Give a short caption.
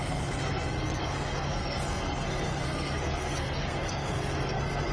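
Heavy truck's diesel engine running steadily with a low, even hum.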